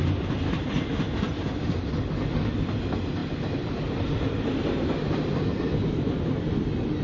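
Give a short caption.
Freight train cars rolling past, steel wheels clicking over the rails with a steady, loud rumble.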